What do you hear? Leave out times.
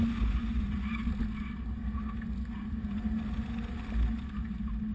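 BMW car's engine driven hard, its note rising and falling as it accelerates and brakes, under heavy low rumble and wind noise on the in-car microphone.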